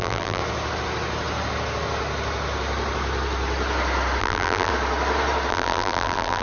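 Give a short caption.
Praga V3S military truck's air-cooled Tatra six-cylinder diesel engine pulling steadily along a rough dirt track, heard from the cab.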